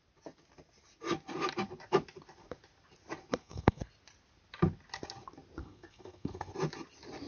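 Small plastic wire connectors and their thin leads being handled and pushed into sockets on a circuit board: faint scattered clicks and rustles.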